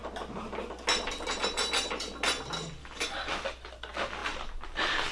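Irregular light knocks, clicks and rustles of someone walking with a handheld camera: footfalls and handling noise, several small taps a second with no steady sound under them.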